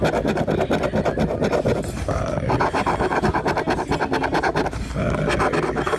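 A coin scraping the coating off a scratch-off lottery ticket in rapid, repeated strokes.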